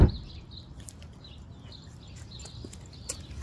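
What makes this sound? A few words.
sliding door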